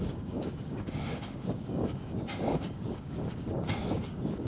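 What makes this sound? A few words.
running footsteps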